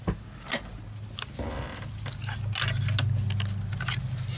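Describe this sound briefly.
Clicks and clacks of a thin metal cutting die and cutting plates being handled and set down on a craft mat.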